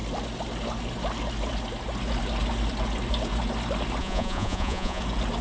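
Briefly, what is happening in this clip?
Underwater sound inside an aquarium tank: a steady rush of moving water with a fine bubbling crackle, over a low, steady hum.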